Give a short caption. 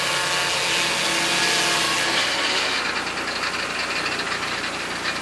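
Peterson Automated Swingblade Mill running, its engine driving the circular saw blade as it cuts through a log.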